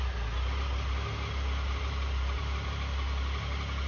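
Triumph Tiger Sport 1050's three-cylinder engine catching after the starter right at the start, then idling steadily.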